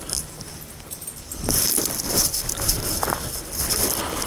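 Footsteps crunching through dry fallen leaves on a dirt trail, with a louder rustling crunch about two seconds in.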